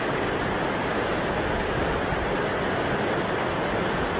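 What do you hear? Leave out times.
River water rushing over boulders in shallow rapids: a steady, even rush.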